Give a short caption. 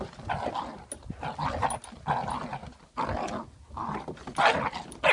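Play growling from a Belgian Malinois puppy and an adult Doberman as they tug a toy between them.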